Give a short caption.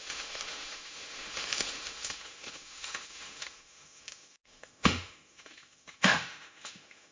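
Leaves and brush rustling as someone pushes through forest undergrowth.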